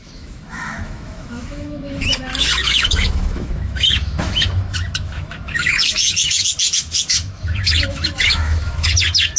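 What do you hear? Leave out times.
A flock of budgerigars chattering and warbling in rapid high chirps, in bursts with short lulls between them.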